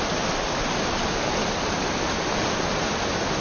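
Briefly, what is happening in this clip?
Mountain river whitewater pouring over granite boulders into a pool: a steady, unbroken rush of water.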